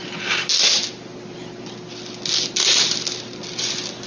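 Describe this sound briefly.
Plastic bead necklace rattling against a wooden table and hardwood floor as a toddler handles and drops it, in four short clatters.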